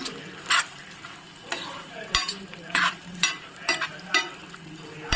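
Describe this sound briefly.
Metal spoon scraping and clinking against a steel frying pan as roasted peanuts are stirred and tossed in hot oil, over a low frying sizzle.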